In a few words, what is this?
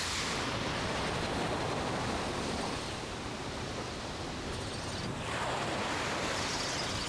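waves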